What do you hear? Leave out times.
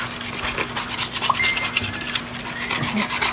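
Stone hand roller (metlapil) pushed back and forth over a stone metate, grinding cacao paste by hand with a repeated rasping scrape.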